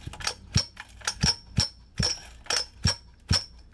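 Rhythmic metallic clinks, about three a second, each with a short bright ring, from a pocket bike's metal frame and stand as the bike is worked by hand to get fuel into the new carburetor's float bowl before starting.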